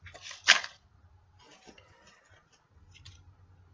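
Packing paper rustling and crinkling as it is handled and pulled out of a subscription box. One sharper, louder crackle comes just under a second in, followed by faint scattered rustles and small ticks.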